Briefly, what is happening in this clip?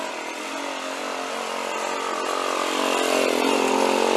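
Small mini-tractor engine running as the tractor drives out toward the listener, growing steadily louder, its pitch wavering slightly.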